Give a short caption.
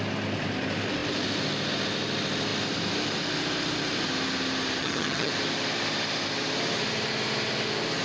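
Fuel injection pump test bench spinning the in-line injection pump of an MTZ-80's D-240 diesel at working speed, a steady mechanical running with a strong hiss.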